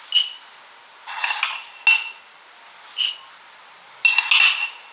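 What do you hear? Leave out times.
Glassware clinking: a small glass tumbler knocking against a glass mixing bowl as instant coffee granules are tipped out of it, with short rattles of the granules landing in the bowl.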